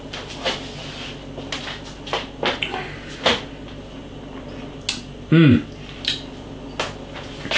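Mouth sounds of a man tasting a mouthful of beer: soft, wet lip smacks and tongue clicks, about nine of them spread out, with a short hum from the throat falling in pitch about five and a half seconds in, the loudest sound.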